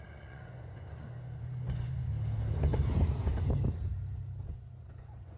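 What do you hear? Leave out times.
Diesel train approaching and passing through the station on a snow-covered single track.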